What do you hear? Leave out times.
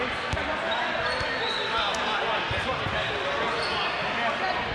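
Players' voices shouting and talking over one another in a large gym, with rubber dodgeballs thudding on the hardwood court at irregular moments during play.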